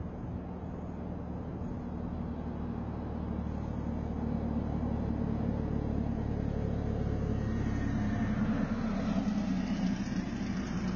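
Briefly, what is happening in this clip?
Road traffic: vehicle engines running steadily.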